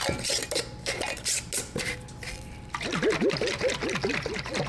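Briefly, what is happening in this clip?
Homemade salad dressing being mixed in its container.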